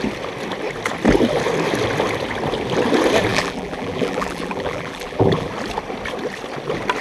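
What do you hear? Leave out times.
Water rushing and splashing along the hull of a large canoe under way, with irregular splashes from paddle strokes in the water.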